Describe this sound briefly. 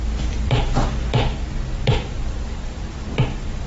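About five faint, sharp taps of a stylus on a tablet's glass screen, spaced irregularly.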